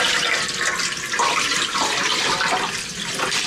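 Water running steadily in a splashing stream, cutting off abruptly near the end.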